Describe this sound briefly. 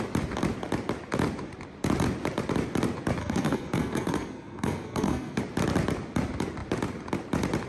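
Fireworks display.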